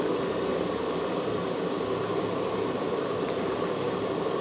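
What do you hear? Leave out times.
Papaya and fish soup at a rolling boil in an aluminium pot: a steady bubbling hiss with a few faint ticks.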